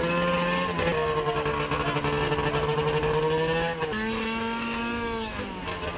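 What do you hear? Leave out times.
100-horsepower two-stroke snowmobile engine swapped into a John Deere Gator, revving up and down again and again under throttle.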